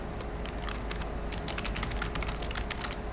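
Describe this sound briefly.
Computer keyboard being typed on in irregular runs of keystrokes, over a steady low hum.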